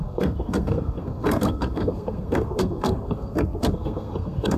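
Irregular clunks and knocks, roughly two a second, from a pedal boat being pedalled across the lake.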